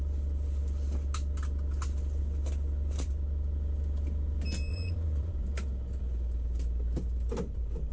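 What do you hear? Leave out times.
Isuzu Crosswind diesel on a test drive after a differential carrier bearing replacement: a steady, loud low rumble of engine and road noise.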